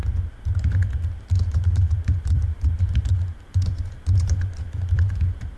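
Typing on a computer keyboard: three or four quick runs of keys clicking and thudding, one word at a time, with short pauses between them.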